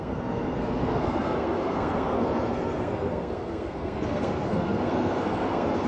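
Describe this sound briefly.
Intermodal freight train of wagons carrying road semi-trailers, hauled by an electric locomotive, running past on the near track.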